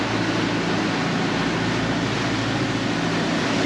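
A sailing catamaran's engine running steadily under way, a low even hum, with a broad hiss of wind and sea water.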